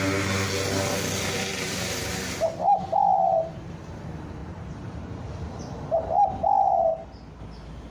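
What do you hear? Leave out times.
Spotted dove (Javan derkuku) cooing its territorial call at a rival.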